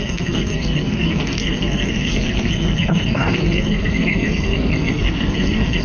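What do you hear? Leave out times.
Steady high-pitched chorus of insects at the waterside.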